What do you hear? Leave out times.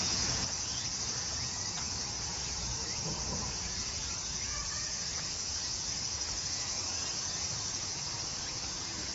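A steady, high-pitched drone of insects in the trees.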